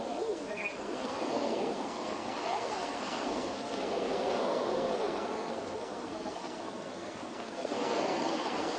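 Sea cliff and rocky shore ambience: surf washing against rocks, swelling again about seven and a half seconds in, with a few scattered animal calls that rise and fall in pitch.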